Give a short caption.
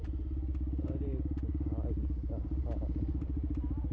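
Bajaj Pulsar 125 single-cylinder motorcycle with an aftermarket Akrapovic exhaust running at low speed over a rough dirt track, a steady pulsing engine note with scattered sharp clicks and knocks from the bumpy ground.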